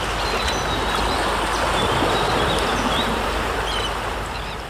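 Steady rushing of sea water, as of waves or surf, with a few faint bird chirps over it. It fades out near the end, with a short click just before it stops.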